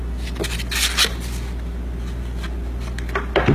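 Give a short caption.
Cardstock paper petals being handled and pressed together: scattered short rustles and light taps over a steady low hum.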